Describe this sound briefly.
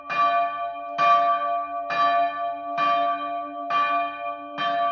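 A swinging bronze church bell rung close up in its wooden belfry frame.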